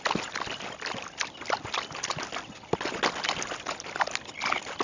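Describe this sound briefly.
Kayak paddle dipping and dripping water in quick, continuous splashes and trickles, in sped-up playback.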